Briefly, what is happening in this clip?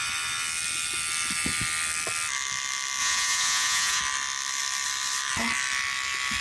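Small electric pet hair trimmer buzzing steadily as it clips a cat's fur.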